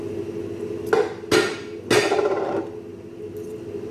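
A metal utensil knocked against a cooking pot: three sharp clanks in quick succession starting about a second in, the last one ringing briefly, over a steady low hum.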